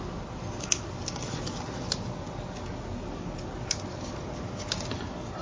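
Scattered light clicks and ticks as a pointed craft tool picks at the paper liner of double-sided tape on the back of a small paper embellishment.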